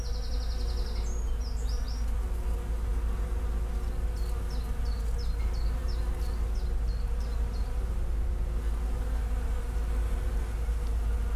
Field off Barric Lane, Eye, Suffolk, UK - crab apple tree in blossom with bees
a crab apple tree an isolated remnant of what once must have been a rich, diverse hedgerow, pruned hard into an odd L-shape against the chain link fence of the Research Station. This warm sunny day in April it is densely covered in thick pale pink blossom and swarming with bees of every shape and size; a stark and curious contrast with the silent monocrop that it sits adjacent to. Wren and Chiffchaff. Rusty, abandoned sugarbeet harvester shaken by the wind. The all pervasive background hum of the Research Station.
England, United Kingdom, 21 April 2022